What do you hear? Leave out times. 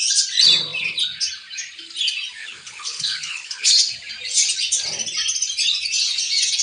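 A flock of budgerigars chirping and warbling, many birds calling over each other without a break.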